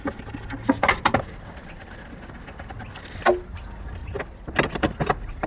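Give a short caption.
Metal hand tools clinking and knocking against the Unimog's steel spare-wheel carrier as the spare wheel is being taken off: a string of separate sharp clicks and taps.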